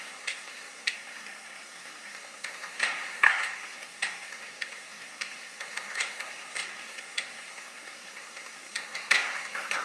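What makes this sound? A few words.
clicking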